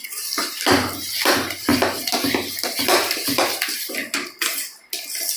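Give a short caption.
A hand mixing a wet semolina-and-buttermilk batter with chopped vegetables in a stainless-steel pot.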